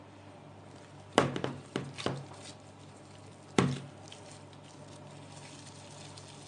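Gloved hands handling bread dough and a plastic bowl: a few light knocks and rustles, a cluster of them about a second in and a sharper single tap about three and a half seconds in, over a faint steady low hum.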